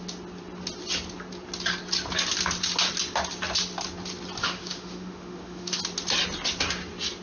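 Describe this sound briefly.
A corgi puppy's claws clicking and scratching on a laminate floor as it paws at and pushes a small pumpkin around, in irregular clusters of quick ticks, over a steady low hum.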